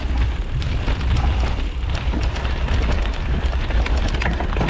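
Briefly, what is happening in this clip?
Mountain bike ridden fast down a rough trail: wind buffets the action-camera microphone with a heavy rumble, the tyres roll noisily over the ground, and the bike rattles and clatters over bumps throughout.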